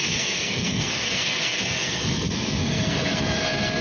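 Steady drone of a skydiving jump plane's engine.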